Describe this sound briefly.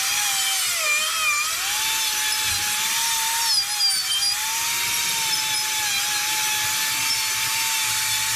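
Die grinder running at high speed with a Saburrtooth carbide flame bit carving into wood: a steady high whine whose pitch dips and wavers as the bit bites in and eases off.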